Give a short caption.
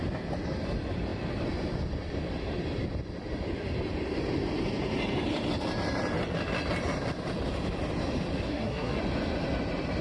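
Freight train of covered hoppers and tank cars rolling past close by: a steady rumble of steel wheels with rhythmic clickety-clack over the rail joints.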